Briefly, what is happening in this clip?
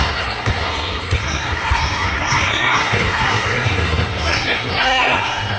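A basketball bouncing repeatedly on a hardwood gym floor as it is dribbled up the court, with players and spectators calling out in the echoing gym.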